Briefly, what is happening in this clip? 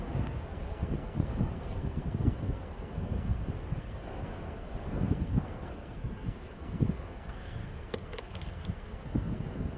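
Strong gusting wind buffeting the microphone, a rumbling, uneven rush that rises and falls.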